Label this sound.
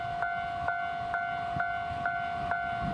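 crossing bell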